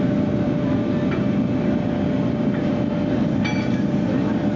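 Heavy forging machine in a blacksmith's shop running with a steady mechanical drone and a constant hum, while hot steel is held between its dies. A light metallic clink rings out briefly a little over halfway through.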